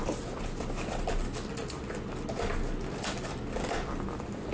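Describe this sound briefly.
Football trading card packs being torn open by hand and the cards handled: scattered quiet rips, crinkles and clicks.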